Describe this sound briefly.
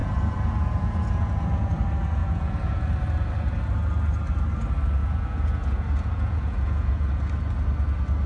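A Cessna 182's piston engine and propeller at low power, heard from inside the cabin as a steady low drone with rushing air during the landing roll.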